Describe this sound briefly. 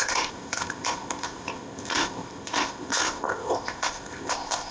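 Shards of light-bulb glass crunching between teeth as they are chewed.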